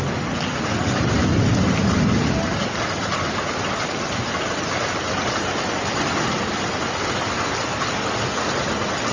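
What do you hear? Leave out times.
Rain falling steadily.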